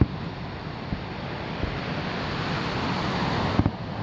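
Surf washing onto a sandy beach, a hiss that builds over about three seconds and then eases. A couple of sharp firework crackles right at the start and another pop a little before the end.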